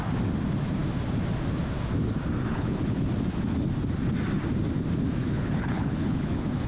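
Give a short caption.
Car driving at road speed: a steady low rumble of tyre and wind noise, with wind buffeting the microphone.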